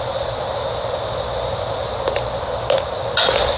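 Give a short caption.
Kitchen knife cutting vegetables on a cutting board.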